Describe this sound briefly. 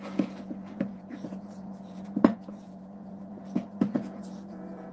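Spatula stirring bun dough in a glass mixing bowl.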